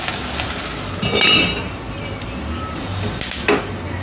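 Heavy enamelled cast-iron lid set down onto its pot: a clank with a short ringing tail about one and a half seconds in, then a few sharp clicks near the end.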